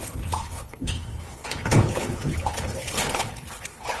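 Soapy water splashing and trickling in a plastic bin as a hand scoops it up and pours it over a Yorkie puppy's back, in irregular splashes.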